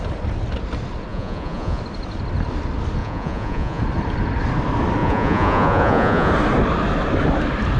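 Wind buffeting the microphone while cycling along a road, with a car going past on the road: its tyre noise swells about five seconds in and fades near the end.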